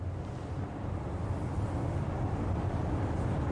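Steady background noise of the room, picked up by a lapel microphone in a pause between words, growing gradually louder.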